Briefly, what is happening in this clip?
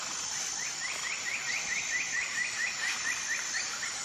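Birds calling with repeated rapid trills and short whistled notes over a steady high-pitched insect chorus.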